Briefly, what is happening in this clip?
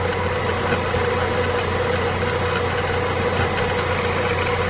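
A steady low electrical hum with a fainter steady tone above it, unchanging throughout, with a couple of faint clicks.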